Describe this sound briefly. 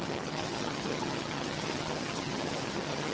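Muddy runoff from heavy rain rushing over a small eroded waterfall and down a gully: a steady rush of water.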